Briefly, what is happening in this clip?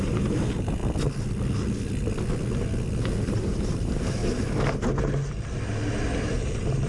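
Mountain bike descending a dirt forest trail, heard on a body-mounted action camera: a steady rush of wind and tyre noise, with frequent clicks and knocks as the bike rattles over the ground.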